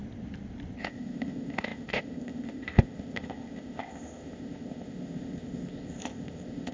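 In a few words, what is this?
songbird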